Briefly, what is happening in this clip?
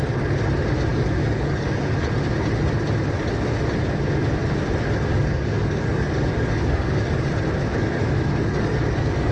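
John Deere 2056 combine harvesting wheat: the header's auger and reel turning as the crop is cut, over the combine's engine, a steady, unchanging mechanical noise with a low hum and a faint high whine.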